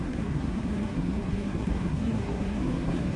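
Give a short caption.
Mk8 Golf R's turbocharged four-cylinder engine at full throttle, heard from inside the cabin, its revs climbing in steps through several upshifts.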